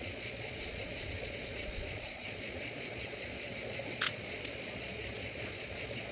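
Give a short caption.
Steady high-pitched buzzing of an insect chorus on a summer riverbank, with a few sharp snaps and clicks as sticks and the metal hobo stove are handled.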